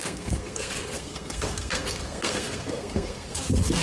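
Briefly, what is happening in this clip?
Plastic bags crinkling and rustling as bagged drone parts are handled in a styrofoam packing tray, with a few dull knocks.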